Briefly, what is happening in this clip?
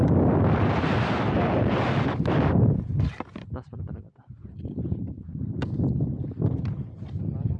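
Skis sliding and scraping over packed snow, with wind rushing over the camera microphone. The noise comes in several long surges with quieter dips between them, as each turn bites into the snow.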